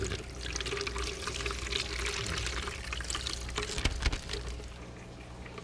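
Water poured from a plastic fish bag through an aquarium net into a plastic bucket, splashing and trickling, with a sharp tap about four seconds in. It eases off about five seconds in.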